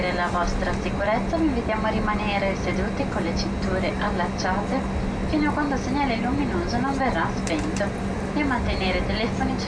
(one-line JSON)
{"title": "track landing (romanlux)", "description": "atterraggio a Milano 1/2/10 h10,50 volo da Palermo (edirolr-09hr)", "latitude": "45.44", "longitude": "9.28", "altitude": "99", "timezone": "Europe/Berlin"}